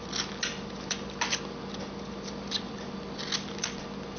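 A hand carving blade slicing small chips from a whittled wooden figure: a string of short, sharp snicks, irregularly spaced, about ten in all.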